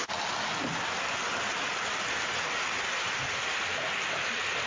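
Hornby tinplate model trains running on tinplate track: the steady hiss-like running noise of wheels on the metal rails, with a brief dropout just after the start.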